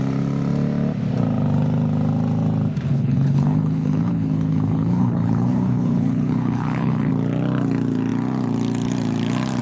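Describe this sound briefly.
Vintage motocross motorcycle engines running loud and steady, their pitch rising and falling as the throttle changes.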